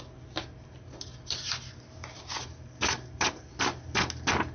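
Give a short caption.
A hand handling a sheet of drawing paper on a hardboard drawing board. There are about a dozen quick swipes, rustles and taps as the paper is brushed and slid into a new position.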